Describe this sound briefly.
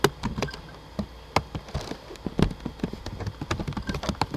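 Computer keyboard typing.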